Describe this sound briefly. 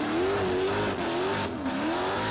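Supercharged burnout car's engine held at high revs, its pitch wavering up and down as the throttle is worked, over the hiss and squeal of rear tyres spinning on the pavement in a smoky burnout.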